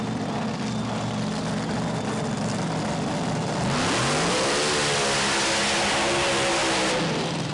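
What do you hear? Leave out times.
Top Alcohol Dragster engine idling.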